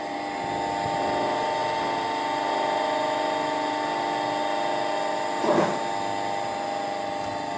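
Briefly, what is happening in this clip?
Electric long-belt wood sander running steadily, its motor and abrasive belt giving a constant hum with several fixed tones.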